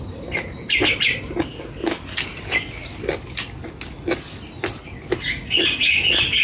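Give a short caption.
Close-up chewing and lip-smacking of a man eating steamed pig's ear, a run of short wet clicks. Leaves rustle as he picks greens.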